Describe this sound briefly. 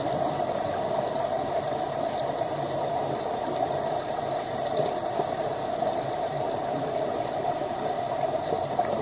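Underwater sound on a scuba dive: a faint, steady hiss.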